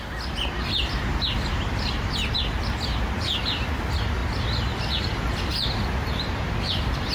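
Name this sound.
bird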